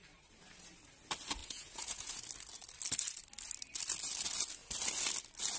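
Plastic-wrapped packages crinkling and rustling in several loud bursts as they are pulled off a shelf and handled.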